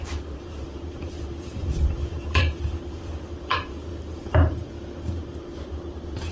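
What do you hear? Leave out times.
Chapati dough being pressed flat by hand and rolled with a wooden rolling pin on a floured granite countertop, with a few sharp knocks of the pin against the stone.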